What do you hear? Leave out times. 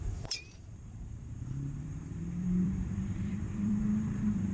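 Golf driver striking a teed-up ball.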